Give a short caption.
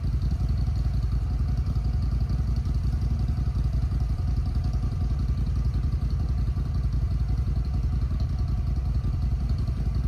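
A small Bandit stump grinder's engine idling steadily, left running while the hole is raked out.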